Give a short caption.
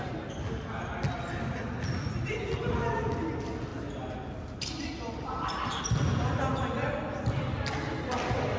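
Volleyball being played in a reverberant gym: sharp smacks of the ball being hit.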